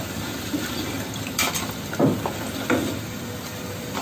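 Hot oil sizzling faintly as sooji golgappa puris deep-fry in a pan, with three light knocks as a perforated steel skimmer and a wire strainer lift the puffed puris out.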